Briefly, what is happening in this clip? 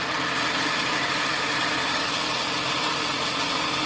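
Motor-driven LEGO model of a Toyota 4A-GE engine running: a steady mechanical whirring and clatter of plastic gears, timing belt and moving parts, starting abruptly as it is switched on at the battery box.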